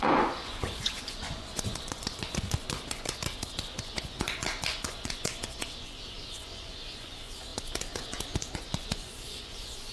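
Hands slapping and patting aftershave onto a freshly shaved face: one loud slap just after the start, then quick light pats in clusters over the following seconds.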